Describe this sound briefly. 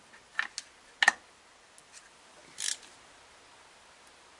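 Scattered light clicks and knocks of small engine parts being handled and seated.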